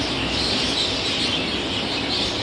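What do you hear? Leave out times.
Many budgerigars chattering and warbling together in an aviary, a dense, continuous twittering, over a low steady hum.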